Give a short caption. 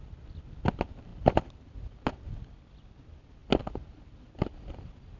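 Two spotted doves fighting on the ground, their wings striking in sharp slaps: about a dozen, irregular and often in quick pairs.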